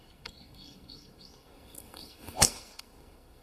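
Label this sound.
golf shot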